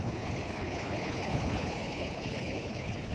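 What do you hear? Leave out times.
Sea waves breaking and foaming over boulders, a continuous rush that swells and eases in several slow surges.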